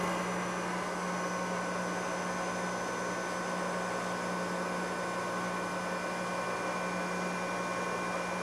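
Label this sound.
milling machine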